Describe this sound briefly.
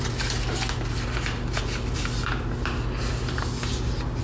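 A sheet of white paper being folded and creased by hand on a desk: faint rustling with a few soft sharp ticks, over a steady low hum.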